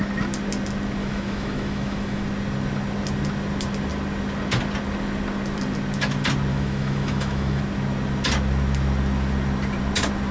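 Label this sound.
budgerigar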